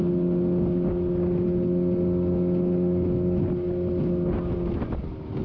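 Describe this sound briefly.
Tiller outboard motor on an aluminium jon boat throttling up to speed.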